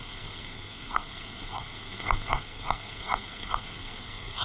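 Stylus tapping and ticking on a tablet screen while handwriting: about ten faint, sharp ticks at uneven spacing.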